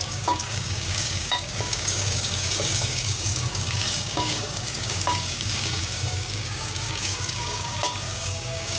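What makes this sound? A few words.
frying onions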